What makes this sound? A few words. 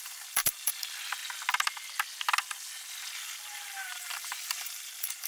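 handling knocks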